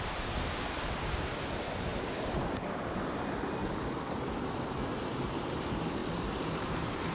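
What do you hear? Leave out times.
Small mountain waterfall rushing steadily over rock, with wind buffeting the microphone.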